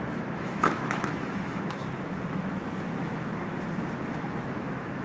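Tennis ball taps: one sharp tap about half a second in, then a few fainter taps, over a steady low background hum.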